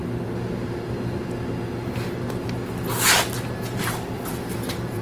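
A steady low hum with a few light clicks and a brief rustle about three seconds in, the sound of handling around the open engine.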